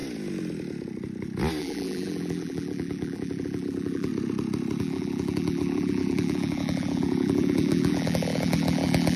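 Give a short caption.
Stock Poulan Pro 655BP 55cc two-stroke chainsaw with a 24-inch bar running at full throttle through a log, its pitch dipping and recovering under load.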